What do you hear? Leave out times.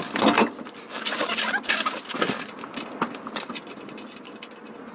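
A truck wheel being mounted on its hub.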